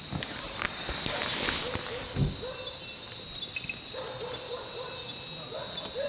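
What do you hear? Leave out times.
Nighttime rainforest insect chorus: a steady, high-pitched pulsing trill that never lets up. Shorter chirping calls come and go lower down.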